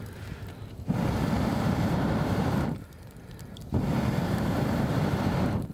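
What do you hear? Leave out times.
Breath blown through a metal fire-blowing pipe into the embers of a kindling fire.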